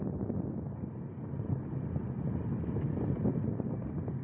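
Wind buffeting the microphone in a steady, rough rumble that flickers in loudness.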